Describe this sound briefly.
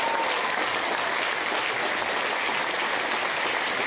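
Theatre audience applauding: dense, steady clapping from a full house.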